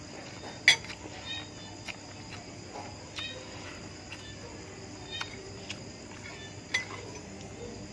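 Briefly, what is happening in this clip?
A person eating: chewing, and a metal fork clicking against china.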